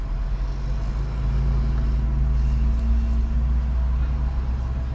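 Car engine running at idle or low speed: a steady low hum, heard from inside the car.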